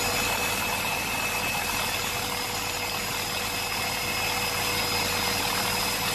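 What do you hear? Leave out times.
Steady helicopter engine and rotor noise as heard from on board, a continuous drone with a high steady whine.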